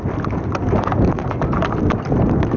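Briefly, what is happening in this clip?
Hail pelting a vehicle's roof and body: a dense, rapid, irregular clatter of hard knocks over the rush of the storm.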